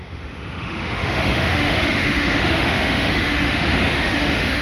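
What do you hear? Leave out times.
Electric passenger train passing close by.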